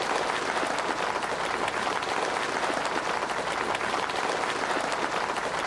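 Large crowd applauding, many hands clapping at once in a dense, steady spread of claps; it begins to die away near the end.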